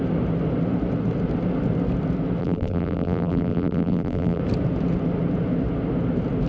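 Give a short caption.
Steady in-cabin engine and road noise of a Suzuki Alto Turbo RS (HA36S) cruising along a town road, its turbocharged 660 cc three-cylinder running at an even pace.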